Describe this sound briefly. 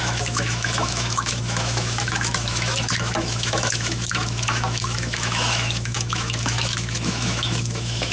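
Runny, soupy glue-and-borax slime being stirred with a spoon in a stainless steel mixing bowl: wet sloshing and dripping with many small clicks of the spoon. The slime has not yet thickened.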